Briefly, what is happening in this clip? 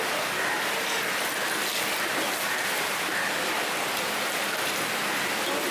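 Rice and dal being mixed by hand on a steel plate: soft, wet squishing over a steady hiss.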